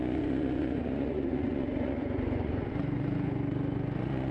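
Coleman CT200U mini bike's small single-cylinder engine running under load while riding. Its pitch drops about a second in, as the engine slows, then climbs again near the end.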